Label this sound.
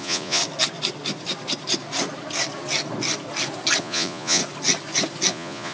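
fish scaler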